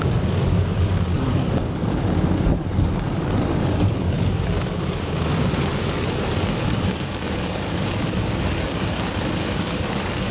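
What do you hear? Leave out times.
Heavy rain pelting a car's roof and windshield, heard from inside the car as a steady dense hiss, with the low rumble of the car on the wet road underneath.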